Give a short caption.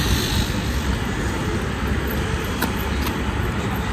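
Outdoor city ambience dominated by a steady low rumble.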